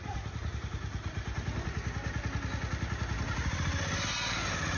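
A motor engine running, a low rapid pulsing rumble that grows slowly louder, with a brief loud rushing noise about four seconds in.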